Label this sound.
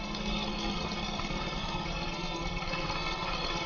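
tram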